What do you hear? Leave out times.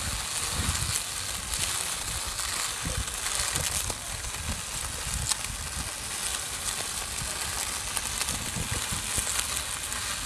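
A small electric grass trimmer running, its cutting head chopping through long grass with a steady crackling hiss.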